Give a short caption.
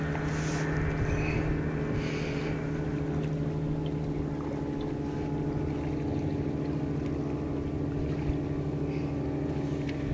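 Boat's outboard motor idling steadily, an even low hum.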